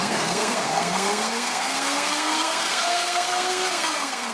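Countertop blender puréeing wild garlic leaves with an egg. The motor starts as soon as it is switched on, and its whine climbs steadily in pitch for about four seconds, then starts to fall near the end as it slows.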